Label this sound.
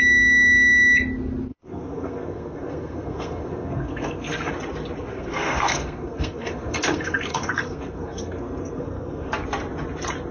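sink water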